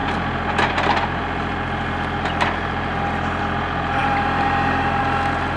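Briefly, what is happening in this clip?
Kubota tractor's diesel engine running steadily while the grapple sets a log onto a trailer load of logs, with several knocks and cracks of wood on wood.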